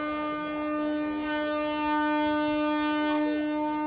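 Indian Railways locomotive horn sounding one long, steady blast at a single pitch.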